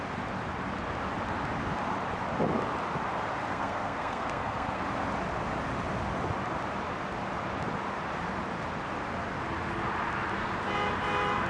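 Steady street traffic noise, with a brief falling squeak about two and a half seconds in. Near the end a vehicle horn sounds for about two seconds, a steady tone on several pitches at once.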